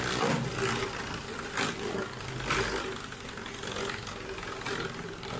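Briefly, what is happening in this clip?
W5-brand Judgement Joker Beyblade top clicking and rattling as it spins in a plastic stadium.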